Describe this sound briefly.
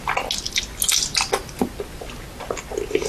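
Close-miked mouth sounds of someone biting and chewing raw salmon sashimi: many short, irregular clicks and smacks.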